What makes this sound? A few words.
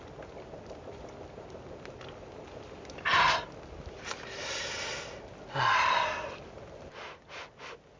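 slurping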